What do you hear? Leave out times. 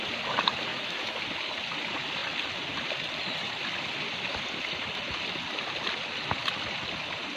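Steady trickle of running water around a flooded rice paddy, with a few faint splashes as seedlings are pushed into the muddy water.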